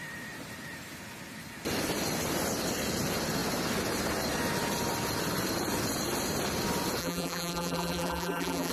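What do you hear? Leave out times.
Steady jet-engine noise with a high whine, from the A-10C Thunderbolt II's TF34 turbofan engines running on the ground.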